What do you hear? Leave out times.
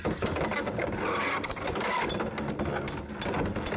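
Beyblade spinning tops battling in a plastic stadium.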